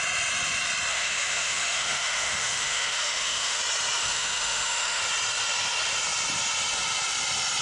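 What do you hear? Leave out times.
Pilatus PC-12/45's single PT6A turboprop engine and propeller at climb power after takeoff: a steady whine over a propeller drone, its stacked tones slowly falling in pitch as the aircraft flies away.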